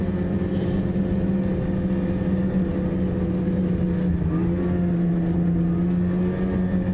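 Ski-Doo snowmobile engine running at a steady trail-cruising speed, holding an even pitch with a slight change in engine note about four and a half seconds in.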